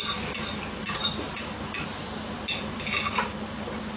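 Metal spoon clinking and scraping against a ceramic bowl while scooping up fried rice: a dozen or so quick, sharp clinks at uneven spacing, most of them in the first three seconds and a few more near the end.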